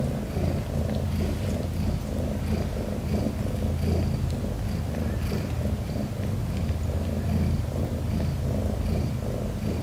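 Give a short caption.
Mother cat purring steadily and softly, a low continuous rumble, while her newborn kittens nurse just after birth.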